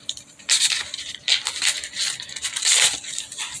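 Paper and cardboard of a Trident gum pack rustling in a few short scrapes as a stick of gum is pulled out of it.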